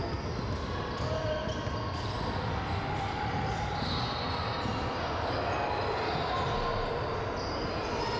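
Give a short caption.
Basketball being dribbled on a gym floor, with short squeaks and a steady murmur of voices in the hall.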